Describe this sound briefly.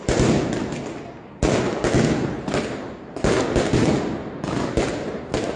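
Aerial fireworks going off.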